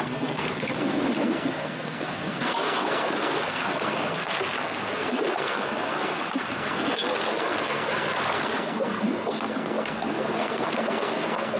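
Hot coffee poured from a small metal camping pot into a titanium mug: a splashing trickle lasting several seconds. Lake waves lap in the background, and there are a few light metal clinks near the start.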